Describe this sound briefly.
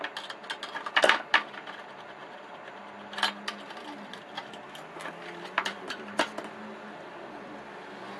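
Screwdriver backing the screws out of a DVR's sheet-metal casing: irregular metallic clicks and scrapes of the tip in the screw heads and the screws turning.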